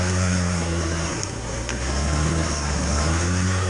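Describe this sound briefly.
Yamaha Kodiak 450 ATV engine revving in repeated surges as it is ridden through snow: the pitch climbs and falls back several times as the throttle is opened and eased off.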